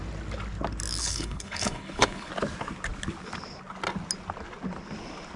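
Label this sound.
fishing reel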